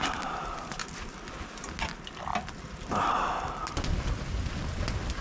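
A campfire crackling, with scattered sharp pops, and a short louder rush of noise a little after two and a half seconds in.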